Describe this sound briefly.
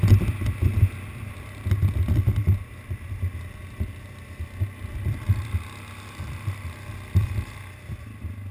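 ATV engine running at low speed.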